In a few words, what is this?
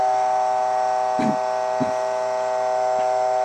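mini lathe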